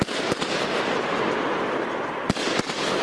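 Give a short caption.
Alpha Fireworks Toxic Strobe 36-shot firework cake firing: a rapid, irregular run of shots and bursts over a continuous crackling hiss, starting abruptly.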